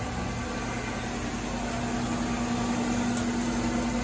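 Steady electric motor hum: one even, unchanging drone with no cutting strokes or breaks.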